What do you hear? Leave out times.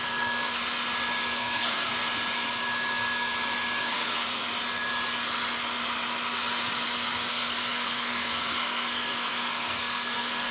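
Hand-held electric hair dryer blowing steadily, with a constant motor hum under the rush of air, as a bathed Persian cat's fur is dried.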